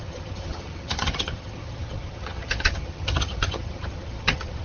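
Computer keyboard being typed on in short bursts of keystrokes, including Backspace presses, with pauses between the bursts, over a steady low hum.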